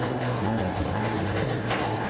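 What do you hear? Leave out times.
Airport terminal hall ambience.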